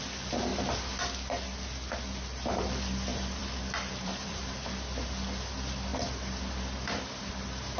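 Sliced onions sizzling in hot oil in a metal kadai while a steel ladle stirs them, scraping and clinking against the pan every second or so. The onions are being sautéed until they change colour.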